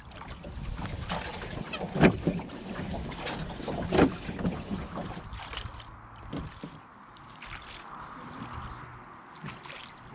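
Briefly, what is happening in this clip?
Wooden oars working in their oarlocks and dipping into the water as a rowboat is rowed, with wind buffeting the microphone.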